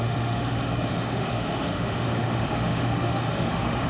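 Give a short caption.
Arbos 125 combine harvester with its Perkins six-cylinder diesel running steadily under load while cutting and threshing wheat, growing gradually louder as the machine draws near.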